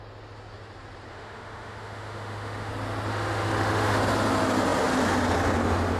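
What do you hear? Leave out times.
Siemens ER20 Hercules diesel-electric locomotive running light past.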